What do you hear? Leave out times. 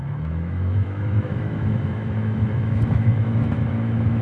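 Honda Today scooter's small single-cylinder engine heard muffled from inside the under-seat compartment, running steadily at low revs.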